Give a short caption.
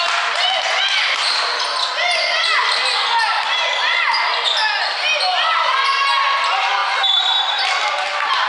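Basketball being dribbled and bounced on a hardwood sports-hall court, with many voices talking and calling in the background, echoing in the large hall.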